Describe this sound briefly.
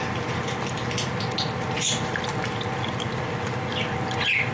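Cockatiel picking at and tearing a paper towel and Timothy hay foraging toy.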